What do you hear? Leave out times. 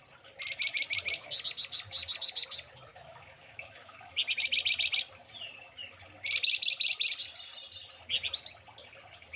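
Caged flamboyan songbird singing.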